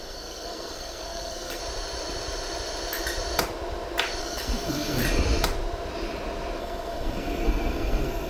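Jewelry laser welder firing single pulses, heard as sharp clicks at irregular intervals about a second or more apart, over the steady hum of the machine. The pulses are fusing fine white gold wire onto a ring's worn prong tip.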